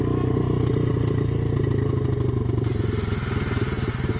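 Small single-cylinder dirt bike engine idling steadily.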